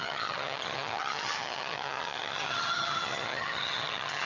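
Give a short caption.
Volleyball rally in a large echoing hall: the ball struck a few times against a constant babble of voices and shouts from players and spectators on many courts.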